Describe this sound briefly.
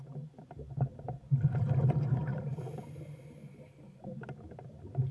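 Scuba diver breathing through a regulator underwater.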